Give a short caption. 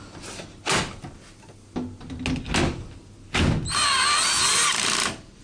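Washing machine panels and the detergent drawer being fitted back, giving a string of sharp knocks and clicks.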